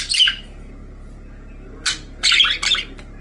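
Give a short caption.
Pet budgerigars chirping and squawking in short, irregular calls with bursts of rapid chatter, the excited calling of budgies greeting their owner.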